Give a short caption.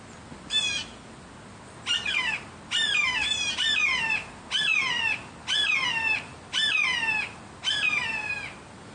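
A perched hawk calling repeatedly: one lone call.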